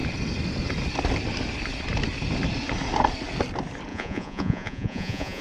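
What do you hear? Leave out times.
Yeti SB5 full-suspension mountain bike ridden down dirt singletrack: wind rushing over the microphone and tyres rolling on dirt.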